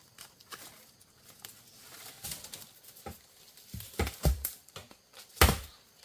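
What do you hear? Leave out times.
Crinkling and tearing sounds.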